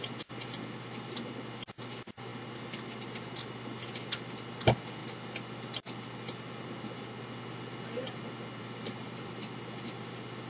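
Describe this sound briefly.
Computer mouse button clicking, many short sharp clicks at irregular intervals, often in quick pairs, as the mouse is used to draw strokes. A faint steady hum lies underneath.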